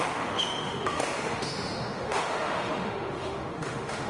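Badminton rackets hitting a shuttlecock in a rally, several sharp smacks about a second apart that ring in the hall, with short high squeaks of court shoes on the floor between hits.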